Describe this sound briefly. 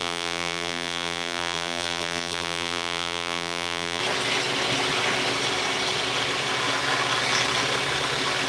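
Table saw running steadily.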